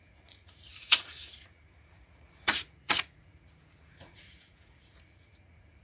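A sheet of drawing paper rustling and sliding as it is handled on a hardboard drawing board, loudest about half a second in. Two sharp clicks follow a moment apart, then a softer scrape.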